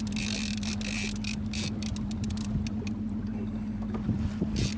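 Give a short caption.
A small boat's motor running with a steady low hum, while choppy water splashes against the inflatable hull in bursts of hissing spray, with a few knocks against the boat.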